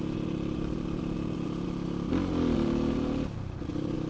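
Kawasaki KLX 150's single-cylinder four-stroke engine running steadily under way, its pitch rising a little over two seconds in, holding, then dropping about a second later. The engine is not bored up.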